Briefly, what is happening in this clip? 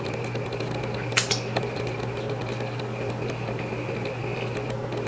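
A steady low hum with a few faint, scattered clicks and taps.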